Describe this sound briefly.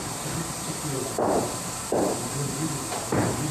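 Cricket ball knocks in an indoor net: several sharp knocks of a leather ball on bat and matting.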